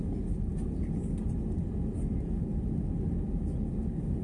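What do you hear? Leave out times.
Cabin noise of an Airbus A320neo in its initial climb after takeoff: its Pratt & Whitney PW1100G geared turbofan engines at climb power and the rush of air past the fuselage, a steady deep rumble heard by the wing.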